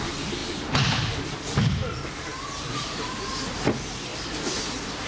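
Thuds of people being thrown and breakfalling onto dojo training mats in aikido practice, about four separate impacts over a steady hall noise.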